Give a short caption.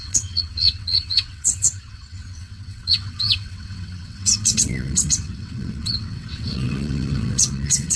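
Male Van Hasselt's sunbird (konin) singing.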